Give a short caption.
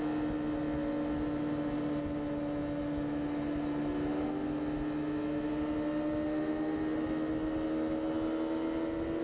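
Yamaha R6 sport bike's inline-four engine pulling steadily at freeway speed.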